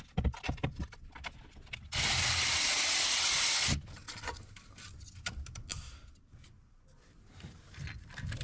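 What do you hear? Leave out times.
Scattered clicks, clinks and knocks of hand tools and parts being handled around a diesel engine's valve cover and wiring harness.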